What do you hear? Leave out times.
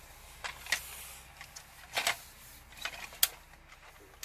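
Irregular clicks and light knocks of hard plastic being handled: the opened plastic chassis and parts of a 1980s MB Bigtrak toy moved about during disassembly, over a steady low hum.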